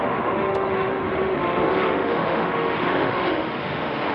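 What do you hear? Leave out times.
Airbus A350's Rolls-Royce Trent XWB turbofans at take-off power as the airliner climbs out overhead.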